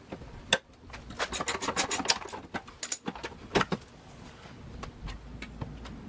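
Quick clicks and light rattles of loose car front-end parts being handled: a sharp click about a second in, a rapid run of about ten around two seconds, a few more near three and four seconds, then only a low steady background.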